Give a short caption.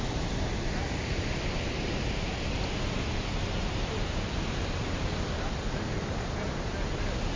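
Loud, steady rushing of floodwater pouring through a dam's opened spillway gates.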